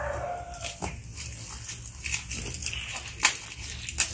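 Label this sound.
rooster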